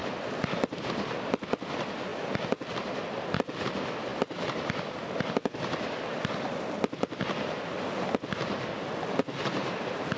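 Aerial fireworks firing a steady barrage: sharp bangs of bursting shells, roughly one or two a second, over a continuous dense crackle.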